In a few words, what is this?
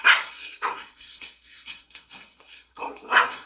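dog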